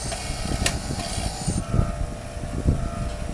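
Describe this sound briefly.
Bench grinder wheel grinding a welded steel driveshaft end, a loud, steady high grinding screech as the weld is ground down.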